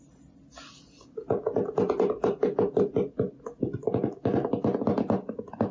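Fingers tapping quickly on a cardboard laptop box, about five or six knocks a second. The tapping starts about a second in and stops shortly before the end.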